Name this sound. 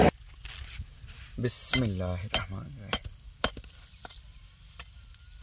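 gas torch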